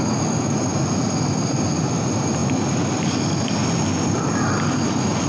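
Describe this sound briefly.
Outdoor background ambience: a steady low rumble with insects trilling at a steady high pitch, and a few faint clicks.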